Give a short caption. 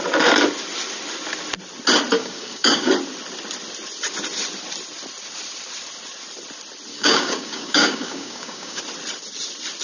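Cut hedge waste being gathered and loaded: bursts of scraping and rubbing of branches.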